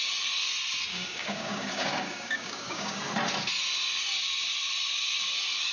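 Haas VF2 vertical machining center's umbrella tool changer cycling through a tool change. A steady hiss for about the first second, then about two and a half seconds of mechanism running with a low hum and several clicks, then another long hiss until just before the end.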